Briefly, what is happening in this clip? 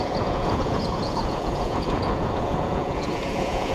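Go-kart motor heard from the driver's seat, its pitch rising and falling with speed through the corners, over a steady rush of tyre and wind noise, with short tyre squeals now and then.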